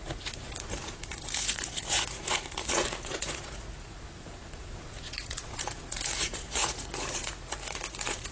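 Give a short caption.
Foil wrappers of 2021 Panini Contenders football card packs crinkling and tearing as they are pulled open by hand, in irregular crackly bursts.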